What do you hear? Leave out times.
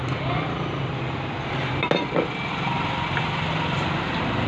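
Steady street traffic noise with light clinks of chopsticks and dishes at the table.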